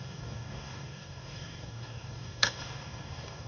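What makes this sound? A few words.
spatula and wok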